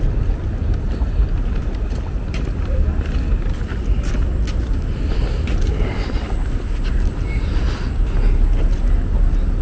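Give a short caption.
Outdoor city street ambience at walking pace: a steady low rumble of traffic.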